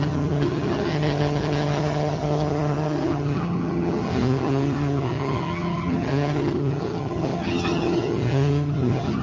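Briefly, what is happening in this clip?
Cars drifting: engines held at high revs with tyres squealing and screeching across the pavement.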